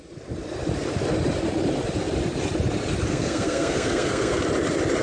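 Sea waves breaking and washing over shoreline rocks, with wind blowing on the microphone; a steady rushing noise that comes up about half a second in.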